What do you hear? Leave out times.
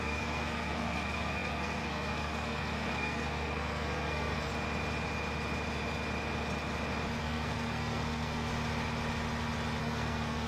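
Heavy military vehicle's diesel engine idling steadily.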